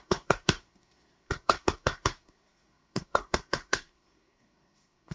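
Quick sharp taps or clicks in three bursts of about five each, roughly six a second, each burst lasting under a second, with a couple of faint clicks near the end.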